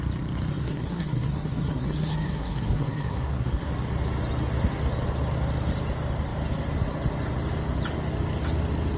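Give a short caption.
Outdoor hillside ambience: a steady low rumble under a high, fast-pulsing insect trill.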